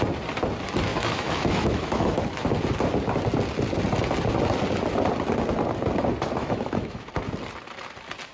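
Firecrackers packed inside a burning Ravan effigy going off in a rapid, dense barrage of cracks and bangs. The barrage thins out over the last two seconds.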